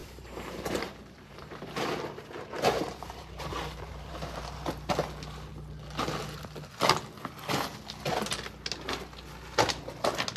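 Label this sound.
footsteps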